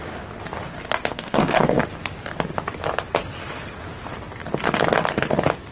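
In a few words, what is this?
powder crumbling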